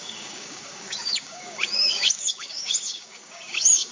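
Baby monkey squeaking: about five short, high-pitched squeaks, each rising then falling, starting about a second in. A steady high insect drone runs underneath.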